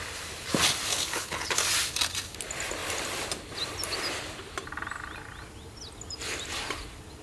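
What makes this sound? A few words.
birds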